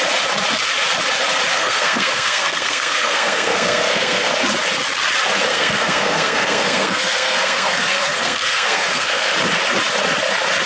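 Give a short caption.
Airbus H145 D3 five-bladed helicopter running steadily, a thin high turbine whine over dense rotor noise, as it settles from a low hover onto the pad and keeps its rotors turning on the ground.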